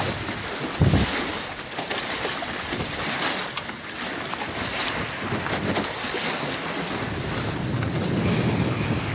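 Wind buffeting the phone's microphone over water rushing past the hulls of a Nacra 20 beach catamaran under sail, with a short louder bump about a second in.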